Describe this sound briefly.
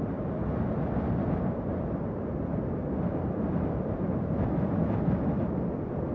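Steady low rumbling noise with no clear pitch.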